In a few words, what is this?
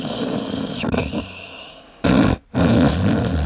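growl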